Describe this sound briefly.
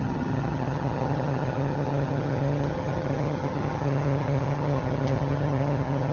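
Cessna floatplane's piston engine and propeller running at a steady drone, heard from inside the cabin.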